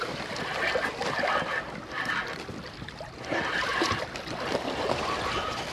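Shallow seawater washing and lapping over rocks at the water's edge, an uneven rushing noise that swells and eases.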